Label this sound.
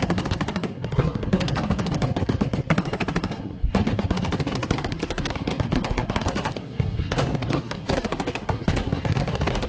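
machine gun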